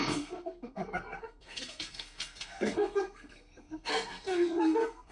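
Laughter in repeated bursts, loudest about two and a half seconds in and again in a long fit near the end.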